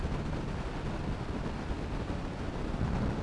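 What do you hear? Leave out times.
Motorcycle engine running at highway speed under a constant rush of wind over the microphone.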